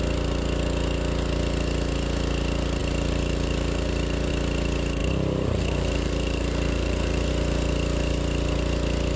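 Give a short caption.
A pressure washer's small gasoline engine runs steadily under load while its wand sprays water onto the car's body.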